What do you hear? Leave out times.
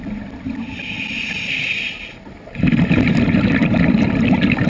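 Scuba diver breathing through a regulator underwater, picked up through a GoPro dive housing: a hiss on each inhale alternating with a low rumble of exhaled bubbles, about four breaths.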